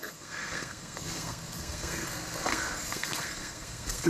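A mountain biker moving about with his bike on a dirt trail: shuffling footsteps and handling noise, with two sharp clicks near the end.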